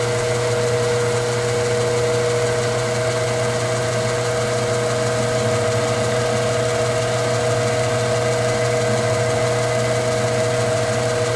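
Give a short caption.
Milling machine running steadily.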